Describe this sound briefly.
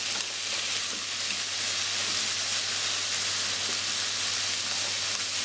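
Salmon and sliced potatoes sizzling steadily in a nonstick frying pan.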